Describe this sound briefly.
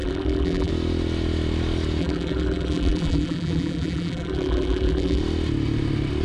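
Enduro dirt bike's engine running under way on a rocky trail, its pitch dipping and climbing again several times as the throttle changes.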